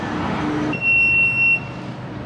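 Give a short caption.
Alarm on a building's booster pump cabinet beeping.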